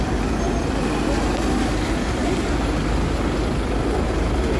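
Steady city-street traffic noise on a wet road, with no single event standing out.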